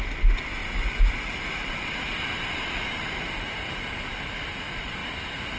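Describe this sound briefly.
Steady wash of surf breaking on a sandy beach.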